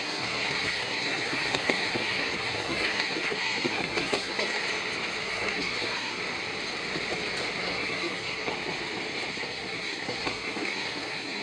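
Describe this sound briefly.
Passenger train running at speed, heard from an open carriage door: a steady rumble of wheels on the rails with irregular rail-joint clicks.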